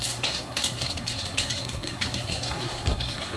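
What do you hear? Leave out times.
Crisp crackling and clicking of a baked, flaky biscuit crust being handled and broken.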